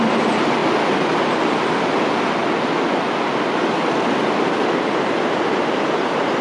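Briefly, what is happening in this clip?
Steady rushing of a mountain river flowing through the rocky gorge, with a few faint high chirps now and then.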